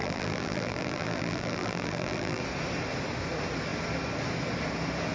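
Challenge CMT-130 automatic three-knife trimmer running: steady mechanical noise with a low hum, even throughout, with no separate cutting strokes standing out.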